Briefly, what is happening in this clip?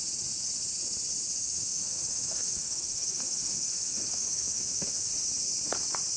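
Loud, steady chorus of summer insects: a dense high-pitched buzzing that holds level without pause.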